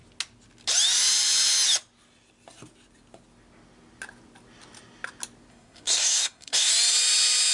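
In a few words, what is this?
drill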